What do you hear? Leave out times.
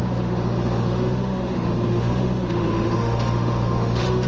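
JCB backhoe loader's diesel engine running steadily, its pitch dipping and rising slightly as the digging arm works.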